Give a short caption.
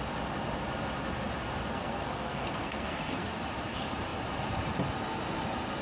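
Ford Triton 4.6L V8 of a pickup truck idling steadily.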